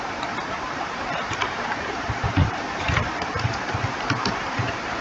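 Irregular clicks and soft low knocks of typing on a computer keyboard over a steady background hiss.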